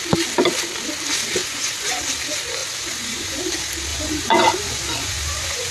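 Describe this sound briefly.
Chicken and sliced vegetables sizzling in a wok, stirred with a wooden spatula that scrapes and knocks against the pan in irregular strokes.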